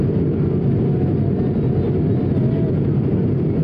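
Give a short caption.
Steady cabin noise of an Airbus A220-300 in descent, heard from a window seat over the wing: an even, low rushing drone of airflow and its Pratt & Whitney PW1500G geared turbofan engines.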